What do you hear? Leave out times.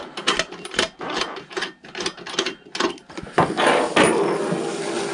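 Clicks, knocks and rattles of coaxial cable connectors and a handheld radio being handled as the connectors are changed.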